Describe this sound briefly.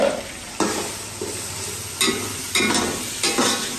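A long metal slotted spoon stirring and scraping a frying onion-and-chilli masala in an aluminium pot, with a light sizzle of oil.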